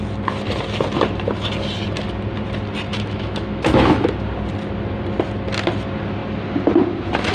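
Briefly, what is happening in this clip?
Plastic carrier bags rustling and crinkling, with irregular knocks and clatters of plastic and metal items being moved about, over a faint steady hum.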